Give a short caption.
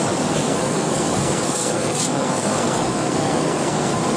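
Steady loud background noise of a large commercial kitchen, its ventilation and machinery running.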